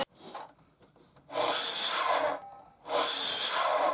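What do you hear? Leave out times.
Miter saw crosscutting maple strips into short blocks.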